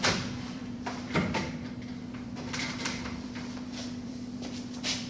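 Guide rails of a vertical roller mosquito screen knocking and clicking as they are handled and slotted into the seat under the screen's cassette: a scattered series of light knocks, the loudest about four and a half seconds in, over a steady low hum.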